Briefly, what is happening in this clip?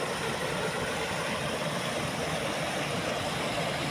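Steady rushing of water pouring over a low concrete weir in a canal.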